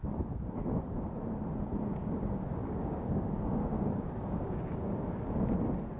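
Kawasaki T-4 jet trainers flying in close formation, their turbofan engines heard from the ground as a steady, loud low rumble.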